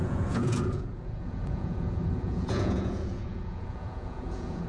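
Steady low mechanical hum, with one sharp knock a little past halfway.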